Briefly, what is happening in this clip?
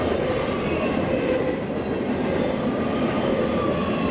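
Double-stack intermodal freight cars rolling past at speed: a steady rumble and clatter of steel wheels on rail.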